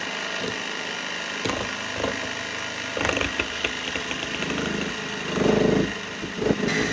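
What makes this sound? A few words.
jigsaw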